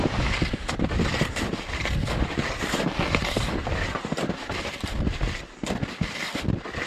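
Wind buffeting the microphone, with irregular crunching and swishing of hunting skis moving over snow.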